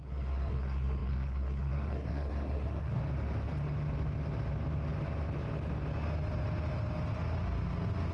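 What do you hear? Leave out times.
Small passenger ferry's engine running loud and steady underway, heard on board, with a tone that slowly rises. Before the boat gets under way, a steady low rumble at the quay gives way to footsteps clicking on the boarding gangway.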